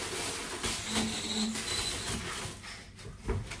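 Rustling and light knocks of groceries being handled and put into a kitchen cupboard.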